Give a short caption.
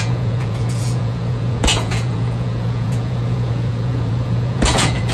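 Punches landing on a hanging heavy bag.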